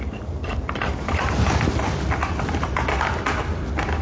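Light clicks and knocks of a Hilti PR 30-HVS rotating laser being handled, set onto and fastened to an aluminium tripod head, scattered irregularly with small taps.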